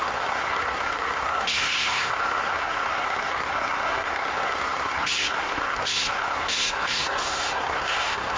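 Compressed-air blow gun firing into a clogged mower radiator: one half-second blast about one and a half seconds in, then a string of short puffs from about six seconds on, as the air pressure keeps dropping and the gun only gives brief bursts. Under it, the steady idle of the ZIL 'Bychok' truck engine that feeds the air.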